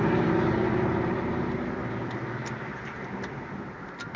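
A motor vehicle's engine drone, gradually fading away, with a few faint clicks in the second half.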